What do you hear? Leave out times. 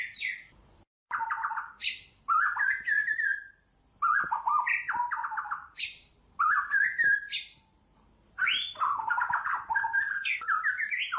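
White-rumped shama singing: varied phrases of clear, shifting whistles separated by short pauses, with fast runs of repeated notes later on.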